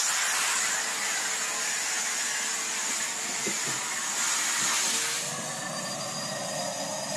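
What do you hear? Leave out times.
Numatic Henry vacuum cleaner running steadily.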